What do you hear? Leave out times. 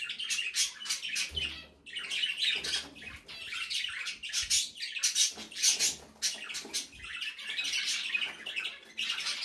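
Budgerigars chattering: dense rapid chirps and clicks.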